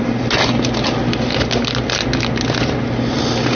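Small clear plastic parts bag crinkling and rustling as fingers work through it, with scattered light clicks.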